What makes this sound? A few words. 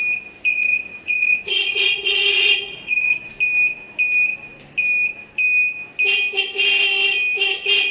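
indicator buzzer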